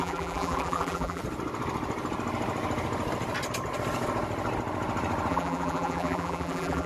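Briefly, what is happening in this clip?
A boat's engine running steadily with a fast, even chug, with a few short knocks over it.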